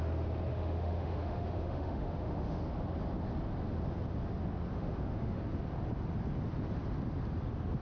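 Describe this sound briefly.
Vehicle engine idling with a deep steady rumble.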